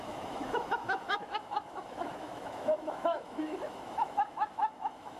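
Steady rush of a waterfall pouring into a plunge pool, with people's voices calling out over it several times.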